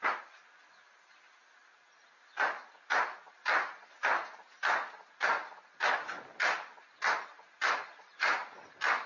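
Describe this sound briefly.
Hammer blows on wooden roof planks: two single strikes.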